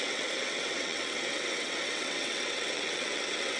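Handheld gas torch burning steadily with an even hiss.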